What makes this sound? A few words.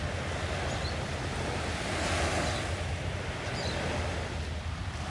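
sea waves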